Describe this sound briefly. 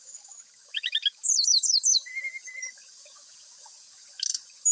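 Brown-chested jungle flycatcher (sikatan rimba dada coklat) singing in the loud, open 'ngeplong' style.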